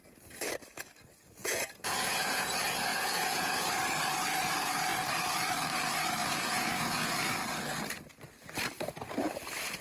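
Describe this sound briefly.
Four sharp knocks on ice.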